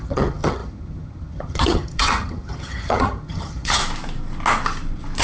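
Trading card box packaging being handled and opened: irregular crinkles, taps and scrapes of cardboard and wrapping.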